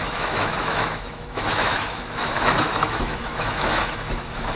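Thin plastic trash bag crinkling and rustling as it is torn open and rummaged through by hand, in uneven surges.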